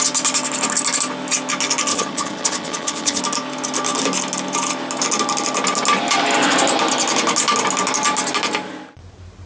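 Knife blade scraping blistered paint off a 1/32 diecast metal Renault 5 model body, in quick rasping strokes that stop abruptly about eight and a half seconds in.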